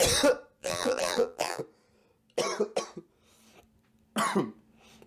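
A person coughing in fits: a run of four harsh coughs, two more a moment later, then one last cough near the end.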